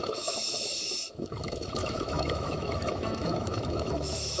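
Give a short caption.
A scuba diver breathing through a regulator underwater.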